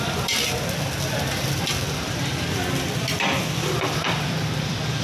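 Nasi goreng stir-fried in a steel wok: a steady sizzle, with the metal spatula scraping the pan and striking it in a handful of sharp clanks, two of them close together near the end.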